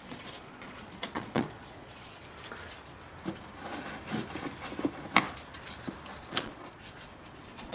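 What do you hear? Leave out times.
Scattered light clicks, taps and rustling of hands and a tool working at a car's plastic wheel-arch liner while the Torx screws holding the bumper are taken out.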